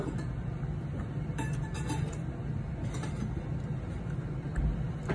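Light clinks of dishes and tableware at a dinner table, scattered short clicks over a low steady hum, with a heavier thump near the end.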